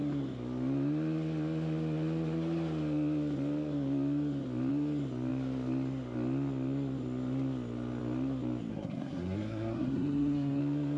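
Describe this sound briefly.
Dirt bike engine running under way, its pitch rising and falling as the throttle is worked on and off.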